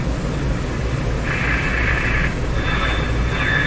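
Hallicrafters S-38 tube shortwave receiver being tuned down the AM broadcast band: hiss and static over a low hum come from its speaker. Faint, poorly received signal comes and goes, and a thin steady high whistle comes in during the second half as a weak station is reached.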